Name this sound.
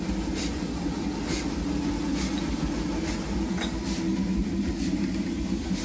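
steam locomotive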